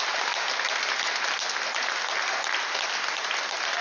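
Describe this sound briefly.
Audience applauding, with single sharp claps standing out close by; the applause slowly thins out.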